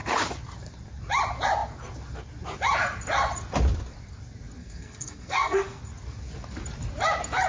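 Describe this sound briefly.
Pet dogs, a Siberian husky and an Alaskan malamute, giving a string of short barks and whines.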